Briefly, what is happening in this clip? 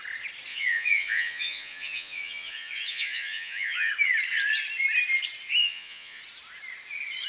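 Many small birds chirping, a dense chorus of short overlapping calls.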